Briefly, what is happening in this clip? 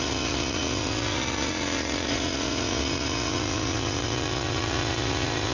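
Brush cutter's small engine running under load as its tiller-style mixing wheel churns cement and small stones into soil.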